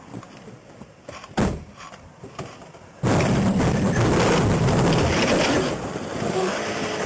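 A sedan backing into a stopped police car: a single knock about one and a half seconds in, then a sudden loud crash at about three seconds, with the cruiser's windshield smashing and crunching noise going on for about three seconds. After that comes steadier noise with a low engine hum.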